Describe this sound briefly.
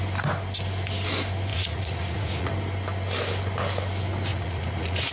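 A person climbing onto a bed and settling under a blanket: scattered soft knocks and rustles of bedding, with two sharp clicks, over a steady low hum.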